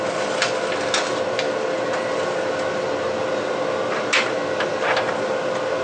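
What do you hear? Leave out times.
A steady fan-like hum with one constant tone, with scattered light clicks and taps as the tablet's replacement glass digitizer and its parts are handled.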